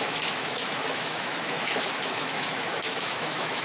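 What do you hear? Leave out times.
Steady rain falling on a street: an even hiss with many separate drops striking close by as frequent sharp ticks.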